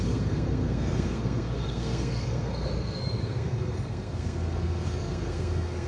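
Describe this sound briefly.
Engines running steadily amid traffic noise.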